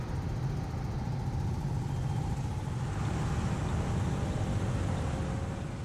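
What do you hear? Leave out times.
Wind buffeting a helmet-mounted action camera's microphone on a moving scooter, a loud steady rumble mixed with the scooter's engine and surrounding city traffic.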